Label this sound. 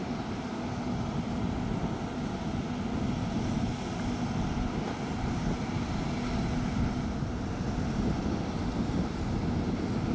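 jet engine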